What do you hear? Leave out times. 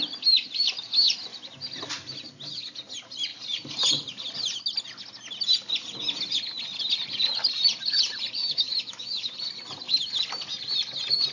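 A brood of young chicks peeping continuously, many short high chirps overlapping with no pause.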